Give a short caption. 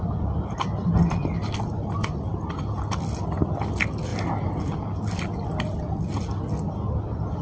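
Close-miked eating sounds: fingers squishing white rice into fish curry gravy, and chewing, with many irregular wet clicks.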